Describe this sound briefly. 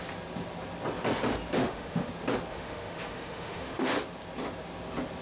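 Knocks and clunks of tools being handled: a dust-extractor hose held in one hand and a cordless sander lifted off a shelf.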